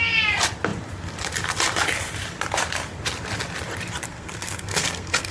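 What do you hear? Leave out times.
A cat meowing, about four short calls spread through, while grocery bags rustle and things are knocked and set down on a hard floor.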